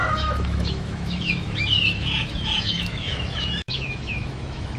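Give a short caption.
Small birds chirping repeatedly in short high notes.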